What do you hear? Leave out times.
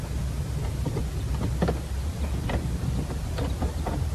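Plastic steering-column trim being worked loose by hand, its retaining clips catching and giving several sharp clicks and knocks. A steady low rumble lies underneath.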